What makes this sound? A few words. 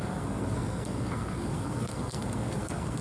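cat eating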